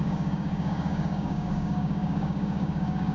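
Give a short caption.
Class 156 Super Sprinter diesel multiple unit heard from inside the carriage, its underfloor Cummins six-cylinder diesel engine running under power as the train accelerates.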